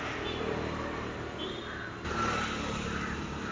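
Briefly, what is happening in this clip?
Motor vehicles running past on a road.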